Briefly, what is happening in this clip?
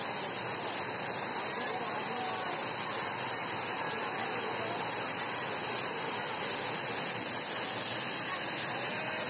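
Waterfall and rocky cascade rushing, a steady roar of falling water, with faint voices of people in the background.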